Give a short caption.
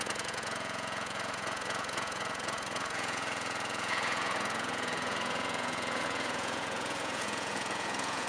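Hayter Harrier 48 petrol lawn mower engine running.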